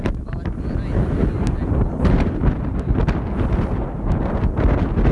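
Wind buffeting the phone's microphone: a loud, steady low rumble.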